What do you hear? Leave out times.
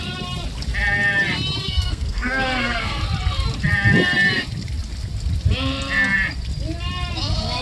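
A large flock of sheep and goats bleating, about a dozen calls one after another, some overlapping and some high-pitched.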